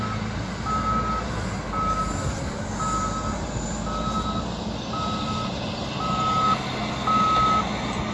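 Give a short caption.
Snow-clearing vehicle's engine running under load.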